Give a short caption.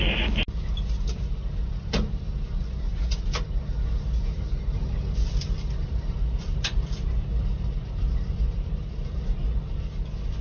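Steady low rumble heard from inside a train cab.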